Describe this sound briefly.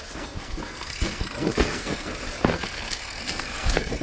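Mountain bike ridden over a rough dirt trail: tyres on the ground, with irregular clattering and knocks from the bike throughout.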